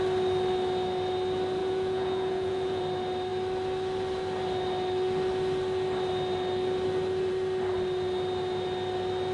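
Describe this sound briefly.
1984 Hoover Portapower S1126 vacuum cleaner running at full speed with a steady whine while its floor nozzle is pushed over thick carpet.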